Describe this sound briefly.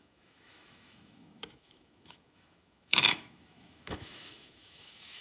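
A small wooden-mounted rubber stamp is pressed and knocked against card and a tabletop and dabbed on an ink pad, making a few scattered knocks.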